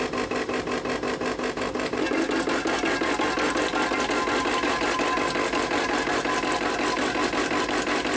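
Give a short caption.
DeLonghi Dedica EC685's vibratory pump buzzing with a fast, even pulsing as it pushes descaling rinse water out through the steam wand into a stainless steel jug.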